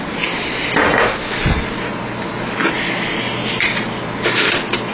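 Plastic jug of eggnog being shaken by hand: a few knocks and clatters about a second in and again near the end, over a steady hiss.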